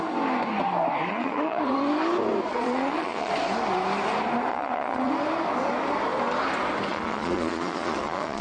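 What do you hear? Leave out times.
Drift car's engine idling steadily.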